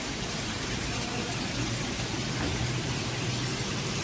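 A steady, even hiss with no distinct events, starting abruptly at a cut in the recording.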